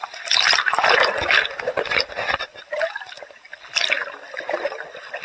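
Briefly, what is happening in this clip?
Sea water sloshing and gurgling against a camera held at the surface and dipped under, with bubbles rushing past.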